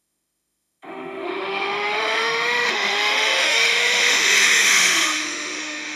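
Drag-racing cars, a high-horsepower Corvette Z06 and a Nissan GT-R, at full throttle. The sound cuts in suddenly after a second and a half of silence, the engine pitch climbs steadily, then falls and settles lower about four and a half seconds in.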